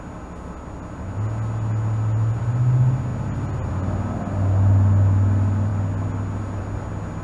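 Diesel engine of a Nova Bus LFS city bus pulling under load, heard from inside the bus. A low drone builds about a second in and steps up in pitch. It then drops back lower and swells to its loudest before easing off near the end.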